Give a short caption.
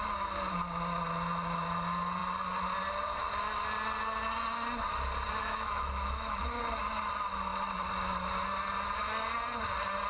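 A KZ2 shifter kart's 125cc two-stroke engine at racing speed, heard onboard. It is loud throughout, its pitch rising and falling again and again as it revs up and drops back through the corners.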